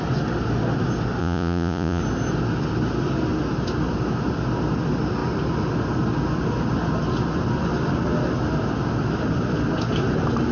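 Daegu Metro Line 3 straddle-type monorail train heard from inside the car, running out of an elevated station and gathering speed: a steady rumble of its rubber tyres on the guideway beam.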